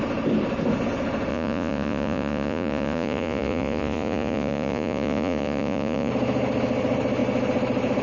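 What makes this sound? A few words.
truck engine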